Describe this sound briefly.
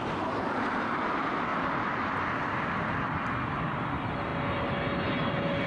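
Boeing 777-300ER's two GE90-115B turbofans on final approach at low power.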